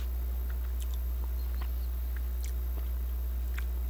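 Close-miked mouth and breath noise: a short puff of breath into the microphone at the start, then a few faint small clicks, over a steady low hum.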